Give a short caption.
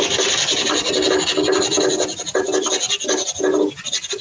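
Pencil scratching on sketchpad paper in many quick shading strokes, faint.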